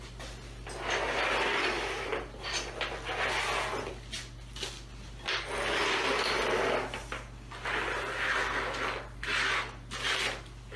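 Rummaging: rustling and light knocking as hands search through an open fabric tool bag and shift loose metal rods and plastic parts on the floor, in stretches of a second or two with short knocks between.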